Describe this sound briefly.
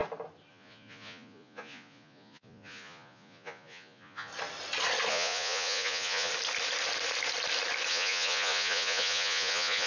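Whole chicken sizzling in hot oil in an aluminium pot. A few quiet knocks of handling come first.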